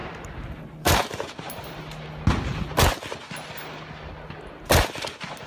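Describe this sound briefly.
Gunshots echoing.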